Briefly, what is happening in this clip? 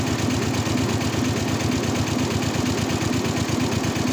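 Richpeace multi-head roll-to-roll quilting embroidery machine running, its row of needle heads stitching together in a steady, fast, even rhythm.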